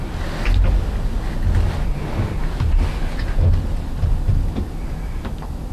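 Low, uneven rumble on the microphone, with a few faint rustles and clicks.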